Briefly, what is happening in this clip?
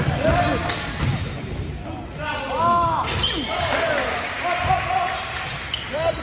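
Live basketball play in a gymnasium: the ball bouncing on the hardwood floor amid shouting voices from players and spectators, echoing in the large hall.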